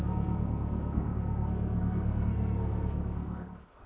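Boat's machinery running with a steady low hum, fading out just before the end.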